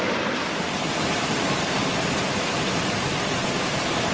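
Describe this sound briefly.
Steady rushing of a small creek and its low waterfall, with rain falling on the water.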